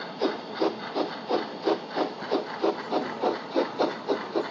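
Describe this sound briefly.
Märklin Gauge 1 BR 58 model steam locomotive chuffing as it pulls away, over a faint hiss.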